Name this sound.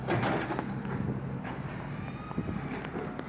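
diesel engine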